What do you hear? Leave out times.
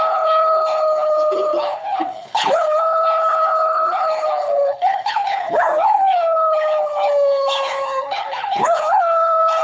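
A dachshund howling in a long series of drawn-out notes.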